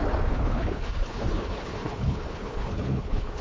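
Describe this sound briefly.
Seawater rushing and splashing along the hull of a sailing yacht under way in rough seas, with wind buffeting the microphone.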